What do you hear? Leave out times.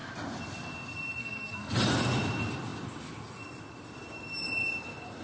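Autorack freight cars rolling past, their steel wheels rumbling on the rails with a thin, high wheel squeal on and off.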